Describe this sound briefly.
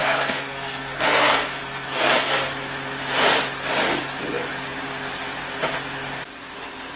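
Loaves and a wooden peel being worked at the mouth of a brick wood-fired bread oven.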